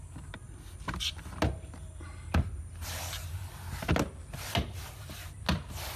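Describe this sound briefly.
Plastic tailgate sill trim panel of a Perodua Aruz being pressed back onto its clips by hand: about half a dozen sharp snaps and taps, with rubbing and handling of the plastic between them.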